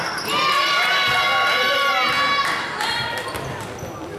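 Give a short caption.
Balls bouncing repeatedly on a hard floor, with people's voices, in a large echoing indoor hall.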